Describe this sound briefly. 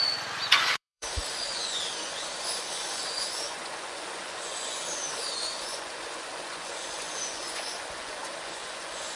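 Road noise from a motorbike riding through a street.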